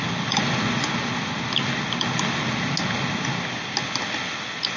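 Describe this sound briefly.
Scattered light clicks and taps of a metal loom hook against the plastic pegs of a Rainbow Loom as rubber bands are looped up, irregularly spaced, over a faint steady hiss.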